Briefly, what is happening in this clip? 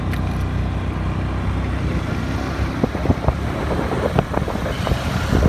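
Motorcycle engine running steadily while riding, with wind buffeting the microphone.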